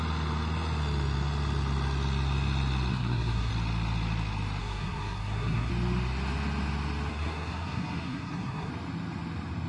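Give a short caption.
Kubota M6040SU tractor's four-cylinder diesel engine running under load as it drives a rotavator through wet mud.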